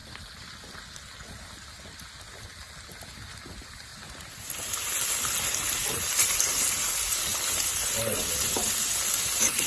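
Bacon strips frying on a flat-top griddle with a steady sizzle, which comes in suddenly about four and a half seconds in after a faint hiss. A fork clicks and scrapes a few times as it turns the strips. The bacon is being rendered down for its fat.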